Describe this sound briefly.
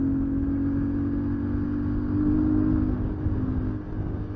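A 250 cc Rokot Highlander enduro motorcycle's engine running steadily under way.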